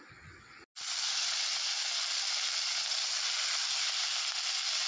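Sliced ivy gourd (kundri) sizzling in hot oil in a kadai, a loud, even frying hiss that starts abruptly about a second in.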